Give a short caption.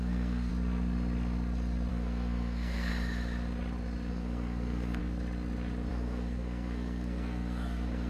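Low, steady, engine-like drone with several held tones.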